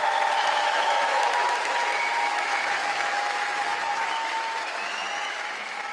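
Concert audience applauding and cheering after a steel-band performance, with a few held whoops over the clapping, slowly dying down toward the end.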